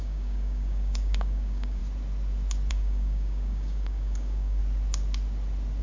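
Samsung Galaxy S21 Ultra side buttons pressed through the raised button covers of a clear soft phone case, giving three crisp press-and-release click pairs, plus a few fainter ticks. A steady low hum runs underneath.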